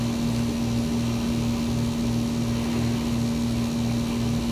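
Steady electrical hum with a low, evenly pulsing throb beneath it and a faint hiss.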